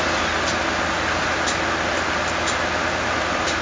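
A few faint, irregular small clicks as a vape cartridge is fitted to a vape pen battery, over a steady low room hum.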